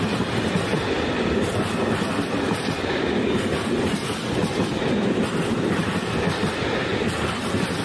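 Freight train of stake flat wagons rolling past close by: a steady, loud rolling noise of steel wheels on the rails.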